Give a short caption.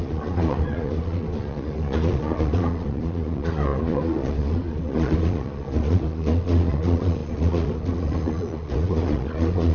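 Nagano Electric Railway 8500 series (ex-Tokyu 8500) electric train heard from inside the passenger car while running: a steady low rumble of wheels and running gear, with scattered clicks as the wheels cross rail joints.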